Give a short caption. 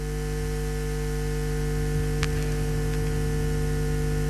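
A steady electric hum made of several held low tones.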